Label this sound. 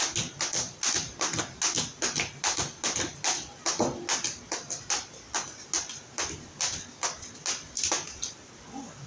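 skipping rope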